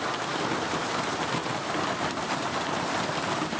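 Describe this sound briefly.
Hail and heavy rain pelting the lawn and the roof overhead during a hailstorm: a steady, dense hiss without a break.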